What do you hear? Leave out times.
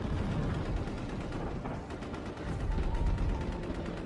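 Heavy battlefield gunfire: rapid, unbroken machine-gun and rifle fire.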